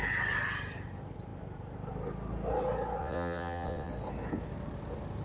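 Steady low hum of a motor vehicle engine running, with some passing traffic noise over it.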